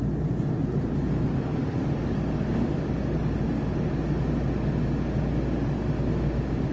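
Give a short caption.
Interior running noise of a SEPTA Market-Frankford Line Kawasaki M-4 elevated-subway car: a steady rumble of wheels on rail and traction motors.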